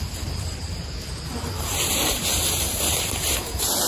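Rustling footsteps through dry leaves and brush, starting about two seconds in after a quiet start and coming closer.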